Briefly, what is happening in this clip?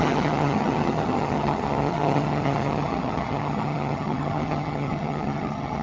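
WAP-5 electric locomotive and its express passing at speed, with wheel and rail noise and clickety-clack that swell as the train reaches the microphone and fade as the last coach recedes.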